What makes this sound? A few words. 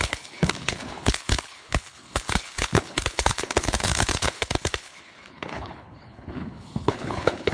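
fireworks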